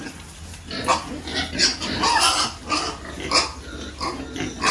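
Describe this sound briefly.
A pen of two-month-old pigs grunting and squealing, many short, irregular calls overlapping.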